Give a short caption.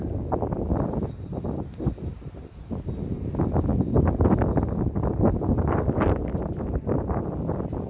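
Wind buffeting a phone's microphone in irregular gusts, a loud rumbling that swells and drops throughout.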